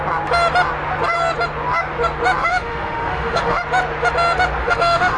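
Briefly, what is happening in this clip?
Canada geese honking as a flock comes in to land: many short honks and clucks overlapping in quick succession.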